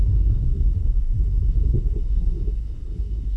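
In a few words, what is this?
car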